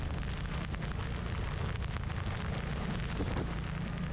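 Motorcycle engine running steadily while riding in rain, mixed with the hiss of tyres on a wet road, rain and wind on the microphone.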